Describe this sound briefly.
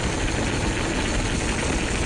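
Mountain bike rolling down a rough gravel and stone track.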